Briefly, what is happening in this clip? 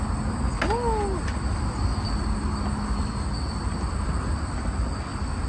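Insects trilling steadily as one thin high-pitched drone over a faint low rumble.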